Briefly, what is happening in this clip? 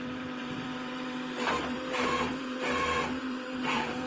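2008 Ford F550 diesel rollback tow truck running with a steady whine.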